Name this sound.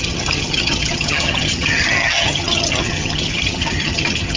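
chicken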